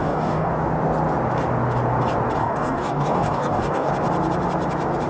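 A brush scrubbing and dabbing Dryvit stucco patch material onto a textured stucco column, a continuous scratchy rubbing made of many quick strokes.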